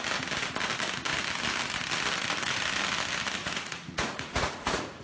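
A string of firecrackers going off in a rapid, continuous crackle, thinning about four seconds in to a handful of separate loud bangs.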